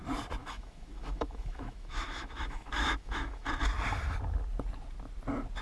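Underwater water noise picked up by a camera in its housing: a steady low rumble with several bursts of rushing, bubbling hiss and a few sharp knocks.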